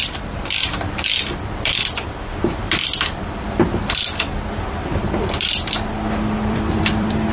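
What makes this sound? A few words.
ratchet wrench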